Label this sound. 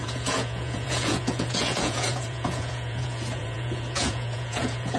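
washer drain pump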